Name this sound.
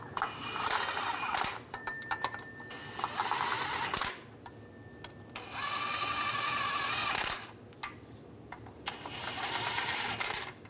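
impact driver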